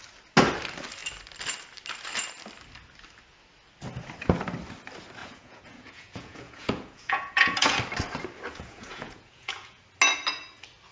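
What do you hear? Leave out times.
Cardboard box and packaging being handled and torn while parts are unpacked, heard as irregular rustles and knocks.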